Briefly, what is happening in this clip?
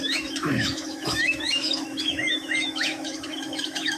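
Several caged birds in a mixed aviary calling over one another: a busy run of chirps, whistles and squawks.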